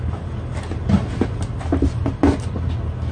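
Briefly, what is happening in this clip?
Styrofoam packing squeaking and rubbing, with scattered rustles and knocks of a small cardboard box being opened and unpacked.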